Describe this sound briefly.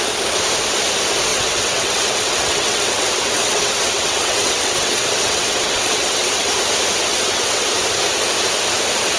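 Mountain creek whitewater rushing through a narrow rock channel: a loud, steady rush of water with no let-up.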